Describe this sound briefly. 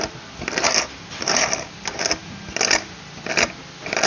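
Hand-cranked miniature brass Case baler model working through its strokes.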